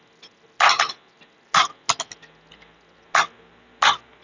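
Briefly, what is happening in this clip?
Computer keyboard keystrokes: scattered single key presses and short quick runs of keys, about eight in all and unevenly spaced, as a word is deleted and retyped.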